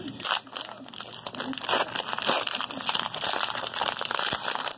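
Foil trading-card pack wrapper crinkling and tearing as it is torn open by hand, in irregular rustles and rips.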